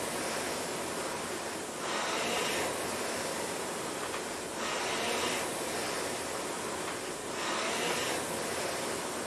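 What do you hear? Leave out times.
Concept2 air-resistance rowing machine's fan flywheel whooshing.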